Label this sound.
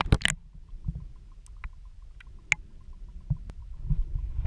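water splashing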